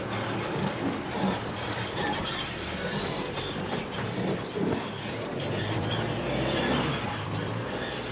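Four-wheel-drive vehicles crawling through a soft sand track: a steady low engine drone with constant clattering and rattling over the ruts.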